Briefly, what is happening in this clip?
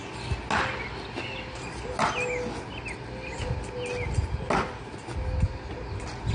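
Steel throwing stars striking a wooden log-slice target.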